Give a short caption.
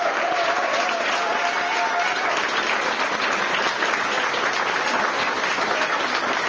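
Audience applauding steadily.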